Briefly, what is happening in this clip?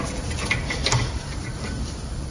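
Hand ratchet clicking in short irregular runs as a brake caliper bolt is turned.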